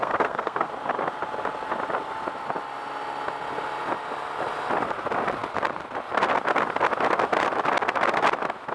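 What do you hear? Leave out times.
Wind rushing over the microphone of a moving motorcycle, with the Suzuki Bandit 1250's inline-four engine running underneath.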